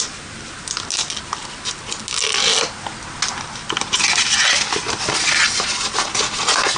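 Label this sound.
plastic wrap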